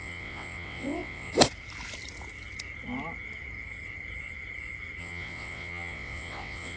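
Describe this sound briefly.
Night chorus of frogs and insects in a flooded rice field: a steady high-pitched trill, with a few short, faint rising calls.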